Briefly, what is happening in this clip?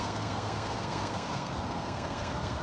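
Gasoline engine of a ridden vehicle running steadily under way, with wind and road noise rushing over the microphone.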